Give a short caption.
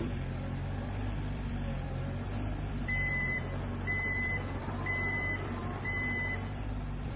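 Sany SY35U mini excavator's diesel engine running steadily while the arm and bucket are worked.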